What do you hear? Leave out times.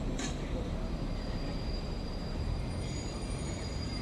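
A distant train's wheels squealing.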